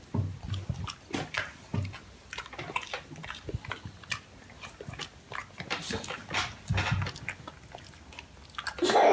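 A Boston terrier chewing a broccoli floret: irregular crunches and smacks of its jaws. A brief, louder sound comes near the end.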